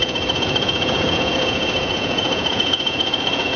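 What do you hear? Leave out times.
English Electric Class 20 diesel-electric locomotive passing.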